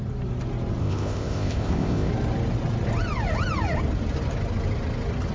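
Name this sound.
car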